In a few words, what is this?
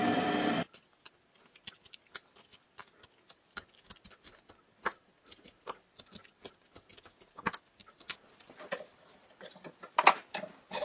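saw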